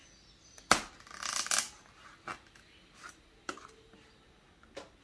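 A thin metal point cutting the paper seal on a cardboard watch box: a sharp click about a second in, a brief scratchy scrape right after, then a few light ticks.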